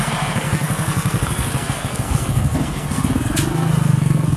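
A small engine running steadily with a fast throb, its pitch rising briefly about three seconds in; a single sharp click about three and a half seconds in.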